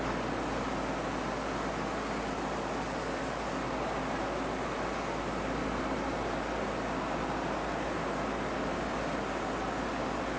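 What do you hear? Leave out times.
Putzmeister wet-mix shotcrete nozzle spraying concrete with compressed air onto tunnel rock: a loud, steady rushing hiss, with a faint steady machine hum beneath it.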